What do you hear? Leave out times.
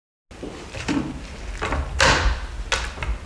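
Raw poultry being handled in a metal roasting tray: wet slaps, squelches and knocks.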